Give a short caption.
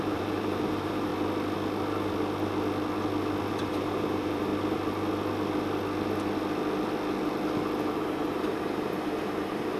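Aquarium pump humming steadily, an even mechanical drone with a faint hiss over it.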